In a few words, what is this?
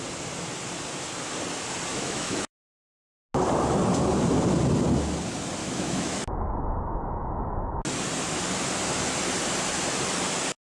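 thunderstorm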